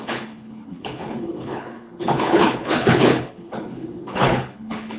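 Kitchen handling noise of cookware and utensils being moved about: rattling and scraping in a long spell a little after two seconds in and a shorter one near the end, over a faint steady hum.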